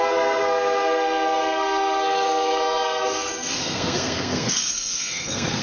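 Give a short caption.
Union Pacific SD70M diesel locomotive's Nathan K3HA air horn sounding for a grade crossing.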